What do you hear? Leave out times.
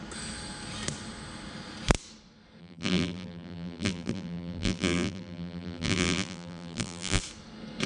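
Welder laying short tack welds on a car's thin sheet-metal body panel.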